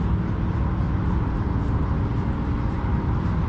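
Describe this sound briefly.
Steady wind rumble on the camera microphone.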